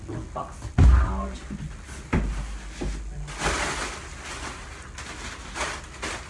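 A cardboard box set down on a desk with a sharp thud about half a second in, then a lighter knock, followed by rustling of packing material and a few small taps as the shipping carton is unpacked.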